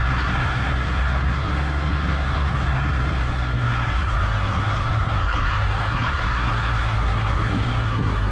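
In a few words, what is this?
tractor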